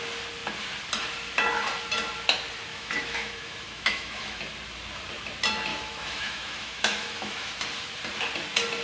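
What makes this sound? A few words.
stirring wok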